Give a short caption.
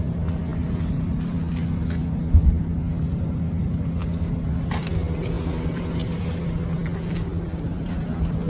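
A vehicle engine idling with a steady low hum.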